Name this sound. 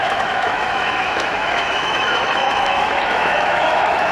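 audience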